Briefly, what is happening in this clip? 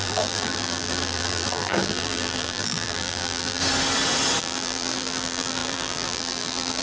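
Steady machine hum with a faint hiss, from an idle machine shop.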